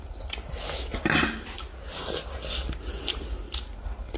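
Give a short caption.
Close-up crunching and chewing as crisp lettuce leaves and a lettuce wrap of chopped raw vegetables are bitten and chewed. Irregular crunches.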